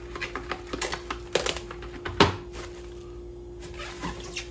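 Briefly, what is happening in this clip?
Plastic cling wrap pulled off the roll, torn on the box's cutter and crinkled as it is stretched over a stainless steel mixing bowl: scattered crackles and clicks.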